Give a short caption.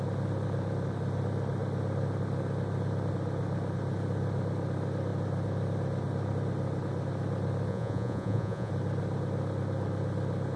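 A 2004 Kia Rio's 1.6-litre four-cylinder petrol engine idling steadily as a low, even hum, heard from inside the cabin. The engine is still cold, warming up after a cold start in deep frost of about −24 °C.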